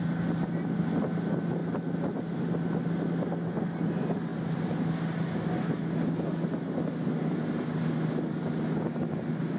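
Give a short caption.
Motorboat engine running at a steady pitch while towing a parasail on its line, with wind buffeting the microphone.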